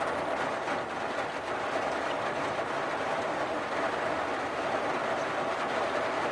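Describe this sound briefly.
Steady rain falling on a vehicle's roof and windshield, heard from inside the cab, with a faint steady hum underneath.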